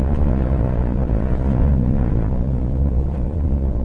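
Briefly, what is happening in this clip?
Road traffic: a steady low rumble, with two vehicles passing.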